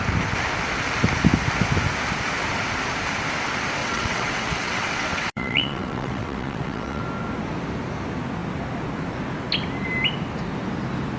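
Wind noise on the microphone with a few low thumps. Then, after a cut, a Malaysian pied fantail gives three short chirps, each a flat note that flicks up in pitch: one about halfway through and two close together near the end.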